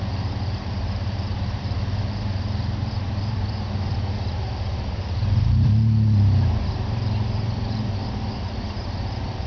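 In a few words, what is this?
truck engine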